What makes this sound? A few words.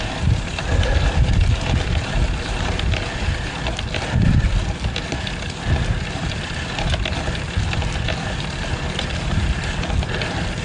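wind noise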